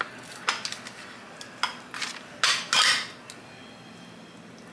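Red plastic hand burger press being handled: a few sharp plastic clicks and knocks, then a longer clattering scrape about two and a half seconds in as the press is set down and the pressed patty lifted out, quiet after that.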